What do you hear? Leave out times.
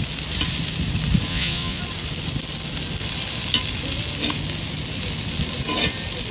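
Slices of meat sizzling steadily on a hot flat griddle, with a few light clicks and scrapes of the cooking utensils as the slices are turned.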